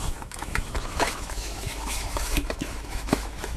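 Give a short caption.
Hands handling and opening a small cardboard box: scattered light taps, scrapes and rustles of cardboard.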